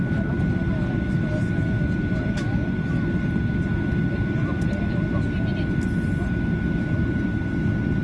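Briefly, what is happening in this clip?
Boeing 737-800 cabin noise during the descent: a steady, dense low rumble of engines and airflow with a constant thin high whine over it, unchanging throughout.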